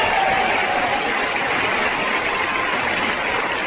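Audience applauding steadily for several seconds.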